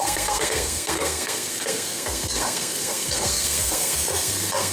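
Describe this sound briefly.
Metal ladle stirring and scraping in a pot of carrots and potatoes as tomato sauce goes in. The sauce sizzles under irregular clinks and scrapes of utensil against the pot.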